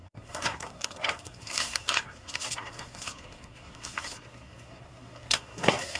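Small clicks, taps and rustles of papers and objects being handled on an office desk, with a sharper knock near the end, over a faint steady room hum.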